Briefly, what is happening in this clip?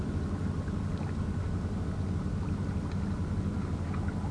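Steady low drone of a boat engine running.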